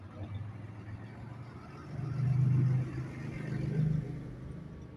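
Large modern farm tractor's diesel engine driving past close by. The engine note is steady and swells loudest about two seconds in, with a second peak around four seconds as the tractor goes by, then fades.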